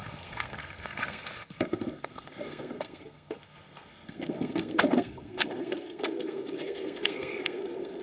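Small plastic wheels of a Y Glider Deluxe three-wheeled kick scooter rolling and rattling over cracked asphalt, with scattered clicks and scrapes. It turns louder and steadier about halfway through.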